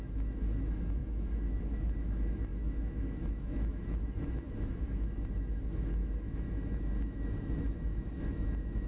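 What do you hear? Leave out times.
Steady cabin noise inside a Boeing 737 airliner on final approach.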